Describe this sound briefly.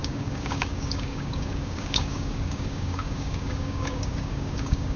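Light, irregular splashing, drips and small ticks of water as house sparrows bathe in a shallow plastic bird bath, over a steady low hum.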